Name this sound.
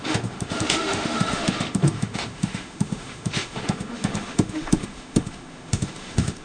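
keyboard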